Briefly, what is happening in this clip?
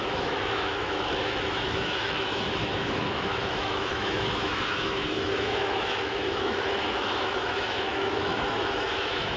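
Airbus A330-243F cargo jet's Rolls-Royce Trent 772B turbofans running steadily at low taxi power, a loud whine over a rumble.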